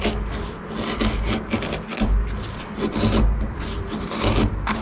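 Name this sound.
knife on wood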